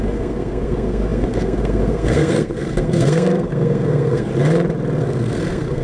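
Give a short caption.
2024 Ford Mustang Dark Horse's 5.0-litre V8 idling through its quad-tip exhaust, heard from right behind the car.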